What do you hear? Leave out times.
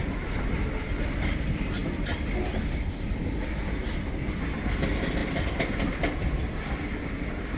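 Covered goods wagons of a cement-loaded freight train rolling past: a steady rumble of steel wheels on rail with irregular clicks as the wheels pass over rail joints.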